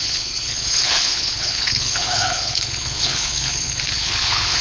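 Steady outdoor insect drone, high-pitched and even, over a low rumble, with a few faint clicks and a brief faint call about halfway through.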